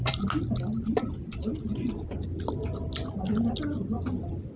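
Close-up chewing of fish head and rice curry, with many short wet mouth clicks and smacks.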